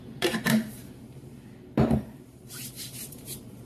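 Kitchen handling noise: a few light clicks and clinks of a metal fork against a ceramic mixing bowl, with one louder knock and thump about one and a half seconds in.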